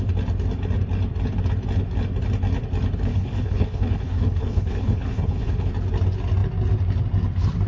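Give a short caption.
Chevrolet Avalanche V8 with a Tick Performance stage 4 TorqueMAX truck cam, headers, X-pipe and dual Flowmaster-style mufflers, idling with a slight choppy lope.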